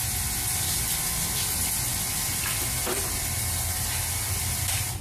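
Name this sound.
running water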